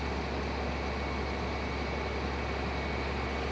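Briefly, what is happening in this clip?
A truck's 10.8-litre six-cylinder diesel engine running steadily, powering the hydraulics of the Terex Hi-Ranger aerial boom, with a strong low hum.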